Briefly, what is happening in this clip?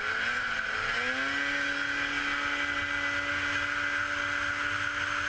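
1977 Polaris TX-L snowmobile's two-stroke engine running hard from the seat.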